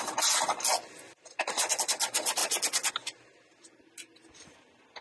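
Hand ratchet with a 10 mm socket turning a bolt out: about a second of rasping strokes, then a fast, even run of ratchet clicks, roughly a dozen a second, that stops a little over three seconds in.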